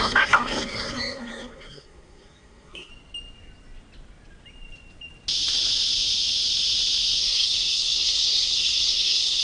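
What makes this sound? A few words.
kookaburra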